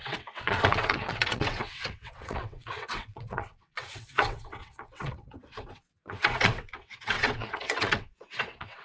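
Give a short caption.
Plastic cooling fan shroud of a 2011 Jeep Grand Cherokee being wrestled loose by hand.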